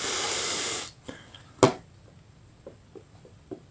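A person breathing out hard through the nose close to the microphone, lasting about a second. A single sharp click follows a little under two seconds in, then a few faint ticks.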